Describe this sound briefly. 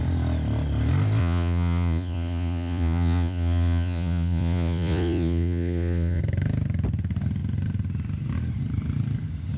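Off-road trail motorcycle engines running, revving up and down several times, the pitch rising and falling.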